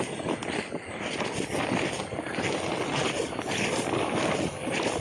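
Quick, irregular footsteps through tall grass and weeds, with the rustle and swish of plants brushing against the legs. A faint steady high tone runs underneath.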